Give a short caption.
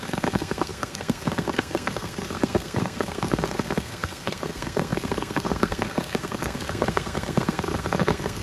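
Heavy rain falling steadily, a dense patter of many close drops striking surfaces.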